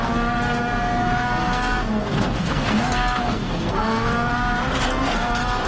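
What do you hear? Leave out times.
Honda Civic Type-R rally car's four-cylinder engine at high revs, heard from inside the cabin. It climbs and drops sharply at each gear change.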